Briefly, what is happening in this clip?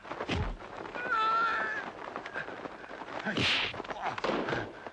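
Dubbed kung fu film fight effects: a quick run of punch and block impacts.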